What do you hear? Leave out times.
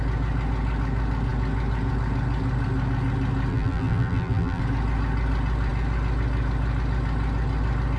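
Sixth-generation Camaro SS's 6.2-litre LT1 V8 idling steadily just after a cold start on a freshly flashed E85 tune.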